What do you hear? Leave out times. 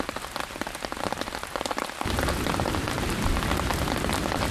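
Steady rain falling.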